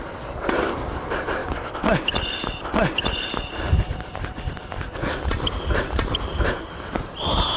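Tennis rally on a hard court: the ball is struck by rackets and bounces several times, and sneakers squeak in short high tones on the court surface.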